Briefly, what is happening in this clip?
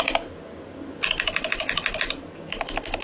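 Zeal Tealios V2 linear mechanical keyboard switches being pressed rapidly. There are about nine short runs of quick keystrokes, with brief pauses between them, comparing a stock switch, a lubed switch and a lubed-and-filmed switch.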